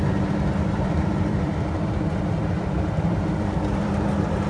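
A steady low hum with two constant pitches over a low rumble, unchanging throughout.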